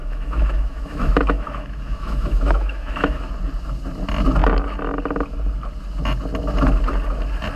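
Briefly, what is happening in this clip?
Nacra 17 catamaran hulls running fast through choppy water: a steady rush of water and spray, with irregular slaps of chop against the hulls over a constant low rumble.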